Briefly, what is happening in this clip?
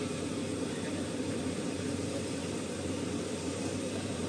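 Flying galvo CO2 laser cutting machine at work on fabric: a steady rushing air noise from its exhaust fans and air-assist blowing, with no breaks or changes in level.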